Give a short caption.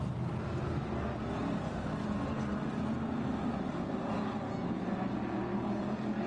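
Several BriSCA F1 stock cars' V8 engines running together, loud and continuous.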